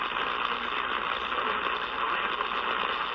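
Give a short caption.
Steady hiss of AM radio static from a portable Eton Elite Traveler radio's speaker, tuned to 950 kHz on medium wave, with no clear programme audible.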